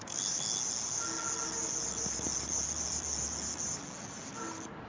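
Fishing reel's drag buzzing as a hooked catfish pulls line off the spool. It starts suddenly just after a click, runs steadily for about four seconds, then stops.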